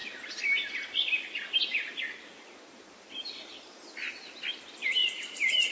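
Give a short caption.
Birdsong.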